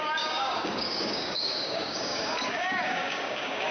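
Live basketball game on a hardwood gym floor: a ball bouncing and sneakers squeaking in short, high chirps as players cut and stop, with voices calling out in the gym.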